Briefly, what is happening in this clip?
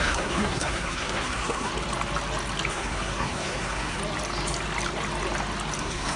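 Small resin tabletop water-wheel fountain: a thin stream of water trickling steadily from a faux-wood flume onto a plastic water wheel and into its basin, with small splashes.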